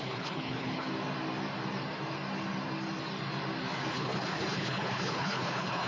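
Boeing 787-8 airliner's Rolls-Royce Trent 1000 turbofans at taxi power: a steady jet hum with a low droning tone, growing a little louder about three seconds in as the aircraft taxis past.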